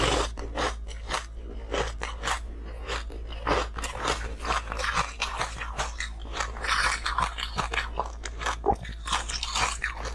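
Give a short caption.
Ice being bitten and chewed up close to a clip-on microphone: a dense, irregular run of crunches and crackles as the frozen slab breaks between the teeth, over a steady low hum.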